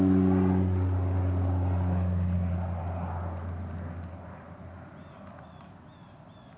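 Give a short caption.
Crop-duster airplane flying low overhead, its propeller engine droning louder as it approaches.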